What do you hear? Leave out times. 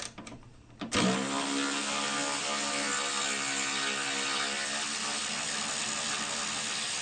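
Scattered clicks and knocks of hand tools working fender bolts.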